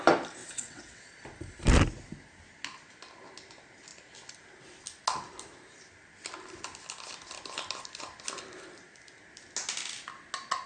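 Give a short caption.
Small screws being undone from a hard drive's circuit board with a precision screwdriver: scattered light clicks and taps of metal on the drive and the wooden table.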